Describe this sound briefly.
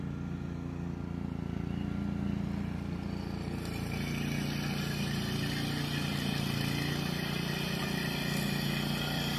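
Small gasoline engines of walk-behind brush mowers running steadily while they cut through tall weeds.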